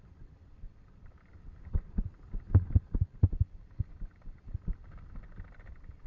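Mountain bike knocking and rattling over a bumpy dirt trail, picked up by a camera mounted on its handlebars, with a cluster of heavy thumps about one and a half to three and a half seconds in over a steady low rumble of tyres on dirt.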